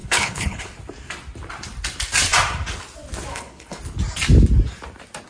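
Hurried footsteps scuffing and crunching over a floor strewn with paper and plaster debris, with a heavy low thump about four seconds in.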